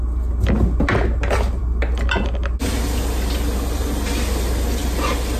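A few knocks and clinks of a knife and cutting board, then a kitchen tap turns on suddenly about halfway through and runs steadily into the sink while the board is rinsed under it.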